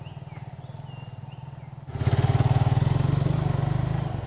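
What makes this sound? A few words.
motorcycle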